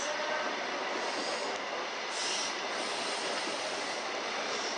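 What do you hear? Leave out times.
High Speed Train led by a Class 43 diesel power car rolling past at low speed over pointwork.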